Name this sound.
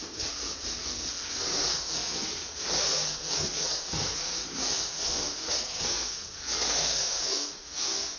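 painting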